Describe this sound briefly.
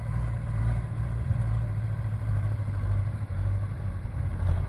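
MTZ (Belarus) tractor's diesel engine running steadily while it pulls a fertiliser spreader across the field.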